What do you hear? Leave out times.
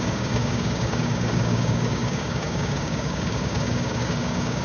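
1976 New Holland 1530 combine harvester running while cutting standing grain: a steady engine drone under the continuous rushing noise of the header and threshing machinery.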